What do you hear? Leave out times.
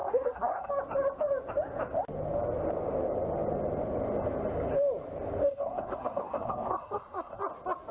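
People's voices reacting to a living-statue prank: startled exclamations and laughter in bursts, over a steady low background rumble.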